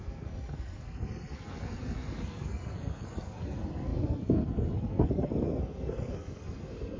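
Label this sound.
wind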